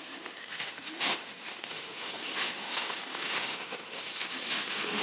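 Tissue paper and gift wrapping crumpling and rustling as a child's hands pull a present out of a gift bag, with a few sharper crinkles about a second in, midway, and near the end.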